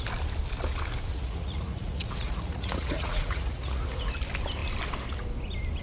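A small bass on the line splashing at the water's surface as it is reeled toward the bank: a string of short, light splashes, with birds chirping faintly.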